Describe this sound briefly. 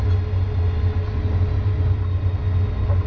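Car driving on a wet highway in heavy rain: a steady low road and engine rumble with a continuous hiss of tyres on wet pavement and rain over it.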